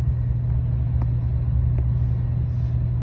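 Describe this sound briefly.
Steady low hum of background room noise, with a few faint light taps of a stylus tip on a tablet's glass screen.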